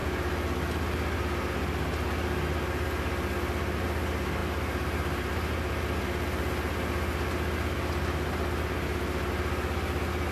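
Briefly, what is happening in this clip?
Tractor engine running steadily under load, heard from the driver's seat, as it pulls and drives a rotary hay tedder.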